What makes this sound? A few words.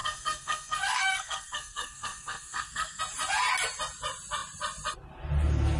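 gas torch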